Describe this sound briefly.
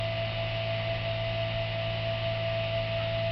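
A steady electrical hum with a constant whine above it, unchanging throughout.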